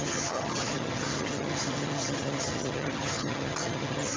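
Spatula scraping and stirring a thick mawa (khoya) sweet mixture around a steel kadhai, with a couple of sharper scrapes against the pan, about half a second in and near the end.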